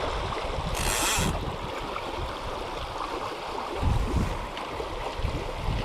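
Fast, shallow river water rushing over stones, with wind buffeting the microphone in low gusts. A brief hiss about half a second in.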